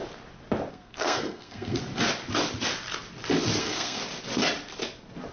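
A cardboard box being opened by hand: a series of irregular scrapes and rustles as the lid and flaps are worked loose, with the louder scrapes about half a second in and again around the middle.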